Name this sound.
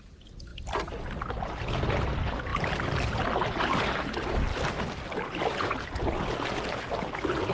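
kayak paddling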